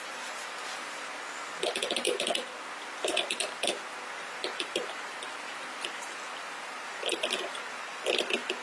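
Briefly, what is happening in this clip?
Steel carving knife cutting into a stone seal.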